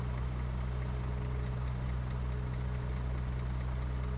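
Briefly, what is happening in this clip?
Scania S500 truck's 13-litre straight-six diesel engine running at low revs as the truck pulls slowly forward, a steady low hum.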